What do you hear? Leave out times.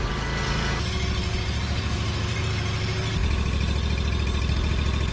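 Kawasaki FS600V V-twin engine on a stand-on zero-turn mower running steadily.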